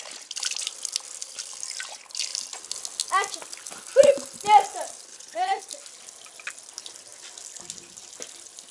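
Borehole water running in a thin stream from a hose into a water-filled barrel, a steady splashing trickle. A few short spoken sounds come about halfway through.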